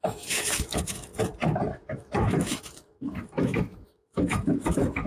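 A replacement alternator being worked by hand into its tight mounting spot in the engine bay: irregular bouts of scraping, rubbing and knocking as its metal housing catches on the brackets, hoses and engine parts around it.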